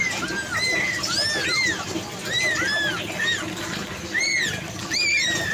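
Newborn kittens mewing: many short, high cries, each rising and falling in pitch, about two a second and sometimes overlapping, faint.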